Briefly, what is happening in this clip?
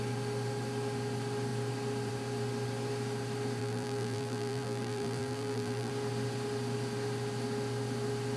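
CNC mill spindle driving a 3/4-inch ball-nose cutter on a long 6½-inch shank through Ren Shape tooling board. It makes a steady howl with several held tones, from vibration through the long-reach cutter.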